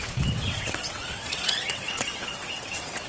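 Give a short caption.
Many small birds chirping and calling over a steady outdoor background.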